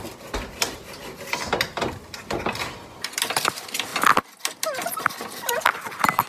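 Metal kitchen utensils clinking, scraping and clattering against a metal baking sheet as baked cookies are pried off it, in quick irregular clicks with a few louder clanks. Near the end come knocks from the phone being handled.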